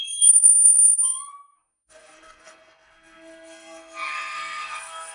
Recording of squeaky metal, lattice gates. The phonogram is processed after recording. Mainly, removing background noise.
Enjoy it. Please, share links to your work where
this sound was used.
Note: audio quality is always better when downloaded.